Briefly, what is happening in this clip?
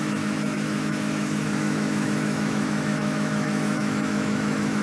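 A motor running steadily: a constant droning hum of unchanging pitch with an even hiss over it.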